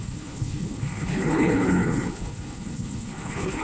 Lokovec, Čepovan, Slovenija - Three deers fighting for the territory 01
Čepovan, Slovenia